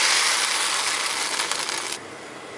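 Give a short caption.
Dosa batter sizzling as a ladleful is poured onto a hot non-stick pan and spread into a round with the ladle.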